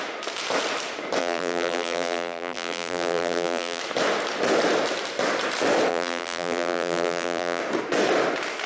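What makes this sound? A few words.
fireworks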